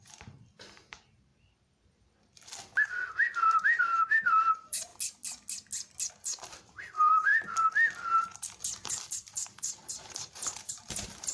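A person whistles a short phrase of about five rising-and-falling notes to caged budgies, then repeats it more briefly a few seconds later. A rapid run of sharp, high chirps and clicks starts between the two phrases and carries on, turning into scuffling near the end.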